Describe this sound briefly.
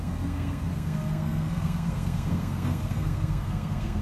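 Engine and road noise inside a moving vehicle's cabin: a steady low drone.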